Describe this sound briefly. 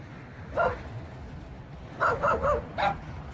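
A dog barking off and on in short, sharp yaps: a couple of single barks.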